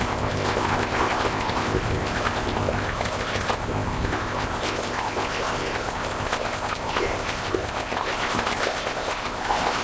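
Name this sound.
waves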